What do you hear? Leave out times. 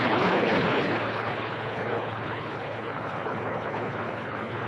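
Ocean surf washing on a beach.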